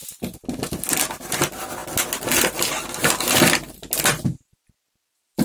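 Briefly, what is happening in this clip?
Clear plastic packaging and a cardboard box crackling and rustling as a toy RC helicopter is slid out of its box.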